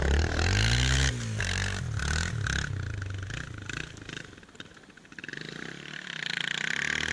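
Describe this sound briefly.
Yamaha Serow's single-cylinder four-stroke engine revving through a homemade tin-can extension taped over the muffler outlet, rising and falling in pitch again and again.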